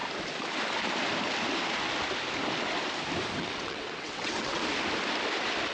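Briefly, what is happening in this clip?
Small waves breaking and washing up onto a sandy beach.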